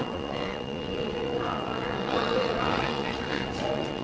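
A steady high-pitched whine over a noisy background, with faint voices.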